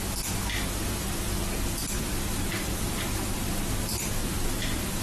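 A few faint, irregularly spaced computer mouse clicks over a low steady hum of room noise.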